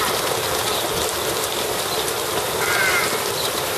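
Steady light rain falling on trees, with many fine drip ticks. A bird calls briefly right at the start and again about two and a half seconds in.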